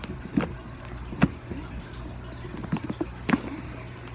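A large fluffy slime being kneaded and stretched by hand, giving irregular small wet clicks and pops.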